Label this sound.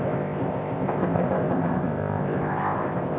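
jet aircraft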